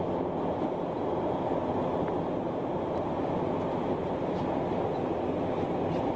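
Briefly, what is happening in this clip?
Montreal Metro MR-73 rubber-tyred train running and pulling into a station, heard from inside the car: a steady, loud rumble of the running gear with a few faint clicks.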